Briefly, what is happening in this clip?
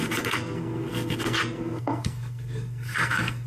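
Knife slicing bitter gourd on a cutting board.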